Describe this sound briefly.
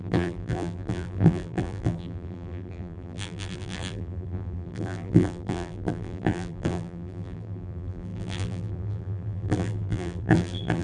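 Plastic donut cutter pressed again and again through soft dough onto a parchment-covered counter.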